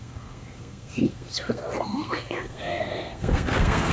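Mostly near silence with faint whispered voice, then a short burst of handling noise on the phone's microphone near the end as the phone is moved.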